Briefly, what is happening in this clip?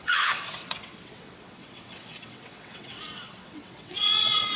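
A sheep bleats.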